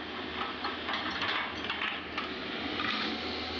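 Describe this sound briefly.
Hitachi hydraulic excavator running as it loads a dump truck, with repeated knocks and clatter of soil clods and stones dropping into the truck's steel bed.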